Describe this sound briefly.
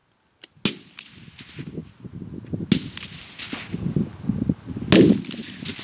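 Rifle shots along a firing line: about ten sharp reports spaced irregularly and varying in loudness, each with a short ringing tail.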